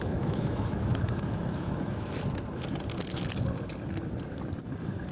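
Wind noise on a handheld phone's microphone, a steady rough rumble, with faint handling clicks as the phone is carried along.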